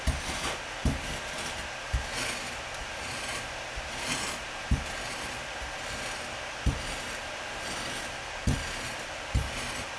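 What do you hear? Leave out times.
White pestle grinding a yellow paste in circles on a frosted glass slab: faint rubbing, broken by about ten low knocks at uneven intervals as the pestle bumps the glass.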